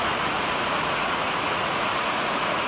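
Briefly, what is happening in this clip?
Fast mountain stream rushing over rocks: a steady, unbroken rush of water.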